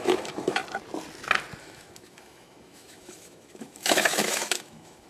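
Handfuls of stony soil being scooped by hand from a bucket and dropped into a box: scattered gritty scrapes and rustles, then a louder gritty pour of soil and stones about three and a half seconds in.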